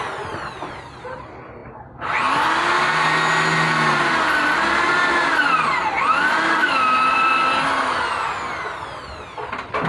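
Cordless electric drill running into a wooden frame: a brief spin at the start, then a sustained run of about seven seconds whose motor whine dips and rises in pitch as trigger and load change, winding down near the end.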